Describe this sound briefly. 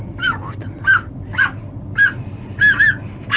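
Fennec fox calls.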